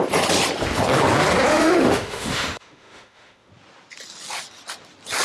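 Clothing rustling as a jacket is swung on and pulled into place: one long rustle lasting about two and a half seconds, then a few short rustles near the end.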